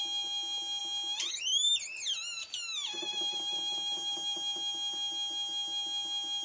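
Mini theremin sounding a steady, buzzy high tone. About a second in, its pitch swoops sharply up, wavers, and falls back to the same note after a couple of seconds as the cat moves its body and paw near it. A faint rapid pulsing runs beneath the tone.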